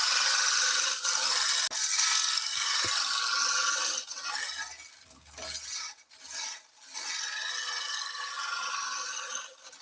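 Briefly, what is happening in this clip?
Roughing gouge cutting a spinning wooden staircase spindle on a wood lathe.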